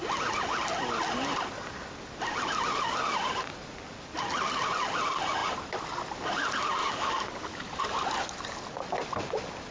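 Abu Garcia 6500 C3 baitcasting reel being cranked to bring in a hooked fish, its gears whirring in spurts of a second or so with short pauses between turns. A few sharp knocks about nine seconds in.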